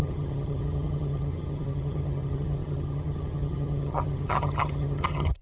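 Steady low hum inside a car's cabin, picked up by a dashcam's microphone, with a few faint short clicks about four seconds in; it cuts off suddenly near the end.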